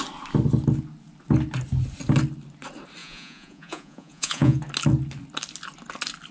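A person biting and chewing a soft cream-filled sweet bun close to the microphone, with irregular wet mouth clicks and smacks, busier in the first half and again about four and a half seconds in.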